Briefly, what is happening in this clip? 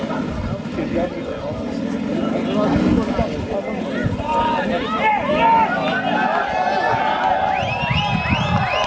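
Enduro motorcycle engine revving in bursts on a steep climb, under spectators' chatter and shouting.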